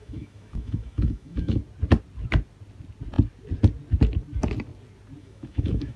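Fingers poking and squeezing a sprinkle-studded cereal slime on a tabletop: an irregular run of short sticky pops and clicks, each with a dull knock, with a brief lull near the end. The slime is not properly activated.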